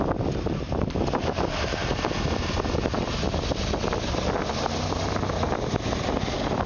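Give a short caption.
Two Porsche twin-turbo V8s, a Cayenne Turbo and a Panamera Turbo, launching off the line under launch control and accelerating hard, pitch rising through several gear changes.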